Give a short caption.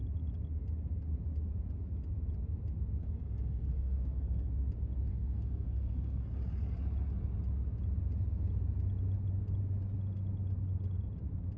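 Steady low rumble of a moving car's engine and tyres, heard from inside the cabin.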